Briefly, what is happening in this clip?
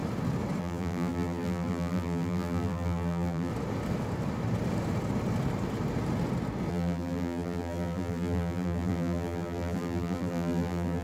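Steady rumble of tyre and engine noise inside a moving car's cabin, even throughout.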